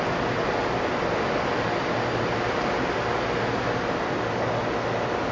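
Steady hiss with a faint low hum, the even background noise of machinery running in a train depot shed, with no change throughout.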